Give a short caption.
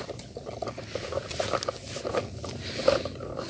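Hard plastic wheels of a toddler's ride-on toy rolling over rough asphalt, a crackling scrape with many small clicks.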